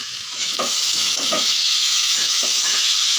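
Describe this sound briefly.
Pointed gourd and potato pieces sizzling in hot oil and spice paste in a kadai, stirred with a spatula that scrapes and knocks against the pan, as the masala is fried down.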